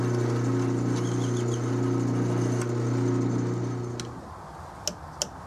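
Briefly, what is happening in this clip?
12-inch Atlas metal lathe running with a steady hum while a 31/64-inch twist drill cuts through a slotted flexure coupling, an interrupted cut.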